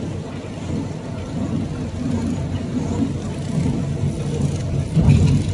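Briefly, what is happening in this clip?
Horizontal flow-wrap packing machine running, its conveyor and sealing mechanism giving a steady mechanical hum with a louder thump now and then.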